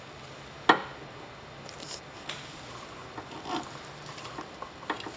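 Wire crimping tool and connector being worked on gauge wiring: two sharp snaps about a second apart near the start, then lighter clicks and a soft squeeze about three and a half seconds in as the crimper closes on a red insulated butt connector.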